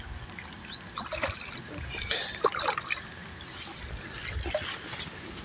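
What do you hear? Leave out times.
A hooked trout splashing at the water's surface while being played on a spinning rod, not yet tired. Scattered small splashes and clicks.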